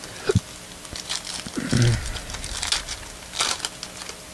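Shiny foil-plastic wrapper of a Panini Prizm basketball card pack being torn open and crinkled, in irregular crackles with a few sharper tears about two and a half and three and a half seconds in.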